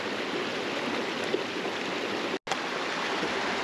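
Creek water running steadily; the sound drops out completely for an instant about two and a half seconds in.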